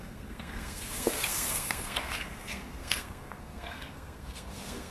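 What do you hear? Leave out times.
Several cats eating from plastic plates: faint scattered clicks and chewing sounds.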